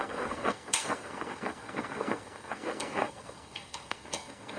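Light clicks and scraping of small metal parts handled by hand as a small screw is fitted into a log splitter's cast valve housing, with a sharper click about half a second in.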